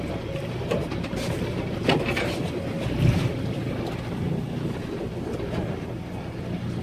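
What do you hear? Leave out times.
Small boat's engine running steadily, with choppy water slapping against the hull.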